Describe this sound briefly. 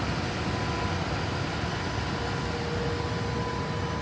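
EH500 electric locomotive's cooling blowers running loud and steady: a constant rushing noise with a steady hum and whine on top.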